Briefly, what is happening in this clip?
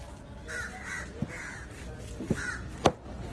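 A heavy cleaver chopping a spotted scat on a wooden board, about a dozen sharp, irregular knocks. Crows caw repeatedly in the background between the chops.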